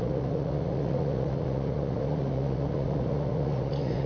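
Rotax four-cylinder engine of a Sting light-sport airplane running steadily at high cruise power, about 5,200 RPM, heard from inside the cockpit as an even drone.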